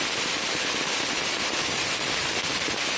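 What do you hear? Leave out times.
Steady rain splashing onto standing floodwater and the leaves of a shrub, an even hiss of drops.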